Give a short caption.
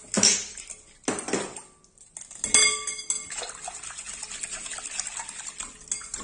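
Wire whisk knocking and clinking against a glass mixing bowl several times, one clink ringing briefly.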